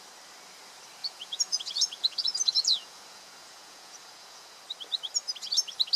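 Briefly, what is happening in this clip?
European goldfinch singing.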